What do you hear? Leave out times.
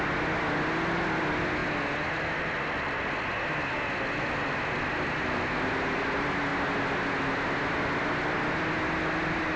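Quadcopter's four DT750 brushless outrunner motors spinning 11x4.7 propellers in flight, heard from a camera mounted on the frame: a loud, steady whirring over rushing prop-wash noise, its pitch wavering up and down as the throttle changes.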